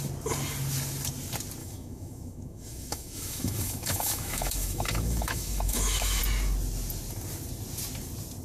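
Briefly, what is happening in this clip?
Road and engine noise heard inside a moving car's cabin, a steady low rumble.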